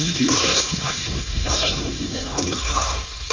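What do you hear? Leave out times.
Cauliflower florets sizzling as they fry in oil in a metal karahi. A metal spatula stirs them, scraping and clinking against the pan again and again.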